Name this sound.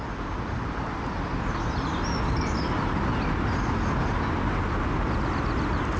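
ambient noise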